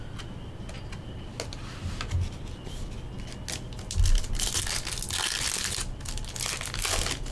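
Foil trading-card pack being torn open. A few soft clicks of cards being handled come first, then a crinkling rip starts about four seconds in, with a sharper, louder tear about seven seconds in.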